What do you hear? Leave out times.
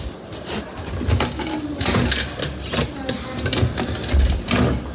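Handling noise from a handheld phone being moved about: irregular rustles and light clicks as hair and clothing brush against the microphone.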